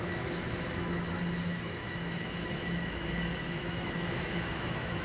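Toronto TTC subway train running: a steady rumble with a constant low hum and a thin high whine over it.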